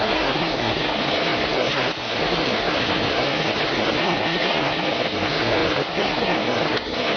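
Jog Falls, a high plunge waterfall, with its water crashing down into spray: a steady, loud rush of falling water.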